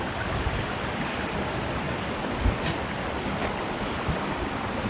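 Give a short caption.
Shallow creek water running over a rocky bed, a steady rushing, with wind buffeting the microphone in low rumbles.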